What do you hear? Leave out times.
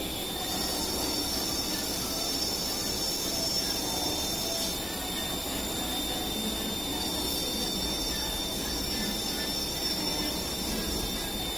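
CNC lathe running, its spindle spinning a brass workpiece under coolant spray: a steady machine noise with a constant high whine.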